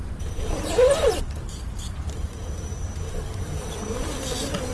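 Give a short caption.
Axial SCX10 radio-controlled rock crawler's small electric motor and gears whining as it crawls over rocks.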